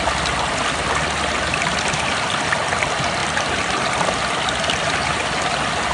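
Small stream running steadily over rocks, an even rush of water.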